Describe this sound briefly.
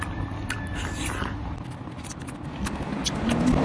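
Wet, close-up eating sounds of a person biting and sucking ripe mango flesh off the skin: irregular slurps, lip smacks and chewing clicks.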